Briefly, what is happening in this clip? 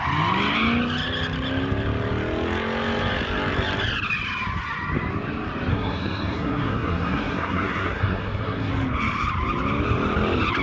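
A car doing donuts.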